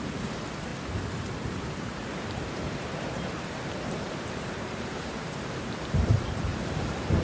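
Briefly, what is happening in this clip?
Heavy rain falling steadily with rolling thunder.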